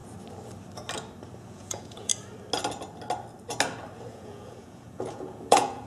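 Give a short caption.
Steel adjustable wrench clinking against the brass fittings of an oxygen regulator as it is set on the inlet nut and snugged onto the cylinder valve.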